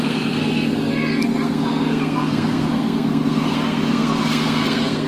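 A steady, unchanging low engine drone over a hiss of surf and wind, with a few faint short high chirps.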